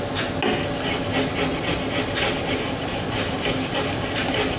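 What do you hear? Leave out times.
Chisel held flat and pushed in short, quick strokes to trim iron-on edge banding flush with a plywood panel edge.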